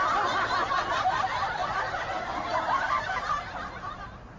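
High-pitched, fast chattering of several voices, fading out near the end.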